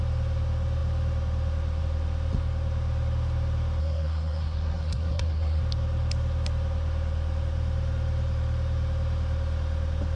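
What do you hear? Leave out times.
Diesel engine of a John Deere 120 excavator running steadily at constant speed.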